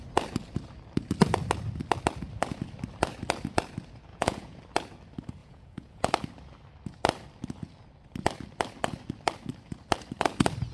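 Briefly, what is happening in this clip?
Aerial fireworks going off in a rapid, irregular barrage of sharp reports and crackle as shots launch and break overhead.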